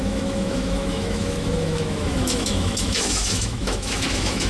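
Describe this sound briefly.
Sany 385 excavator running under load, heard from inside the cab: the diesel and hydraulics hum steadily, their pitch dipping and rising as the boom swings and the bucket works.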